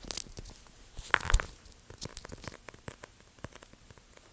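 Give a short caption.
A hardcover book handled close to an earbud microphone: scattered taps, scratches and rustles on its cover and pages.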